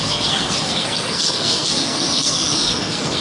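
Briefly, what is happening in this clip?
Forest ambience of birds chirping, with short rising whistled calls, over a steady background hiss.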